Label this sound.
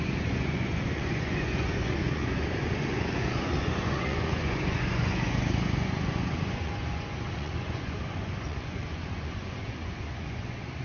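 motorbike traffic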